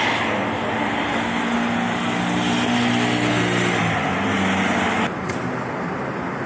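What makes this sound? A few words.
ambience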